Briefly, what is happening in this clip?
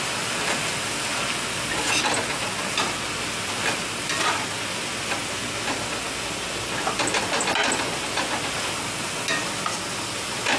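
Fried rice sizzling in a cast-iron skillet as it is stirred and tossed with a spatula, with irregular scrapes and knocks of the spatula against the pan.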